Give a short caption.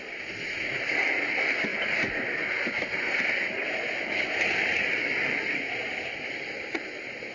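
Firefighter breathing through an SCBA mask regulator, a few short breaths.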